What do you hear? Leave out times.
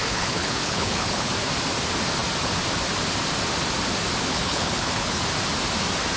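Waterfall pouring: a steady, even rush of falling water with no breaks.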